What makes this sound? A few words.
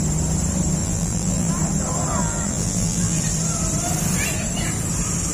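bulbul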